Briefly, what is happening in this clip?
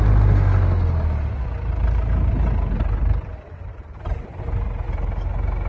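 Zetor 6211 tractor's diesel engine running steadily under load while pulling a plough.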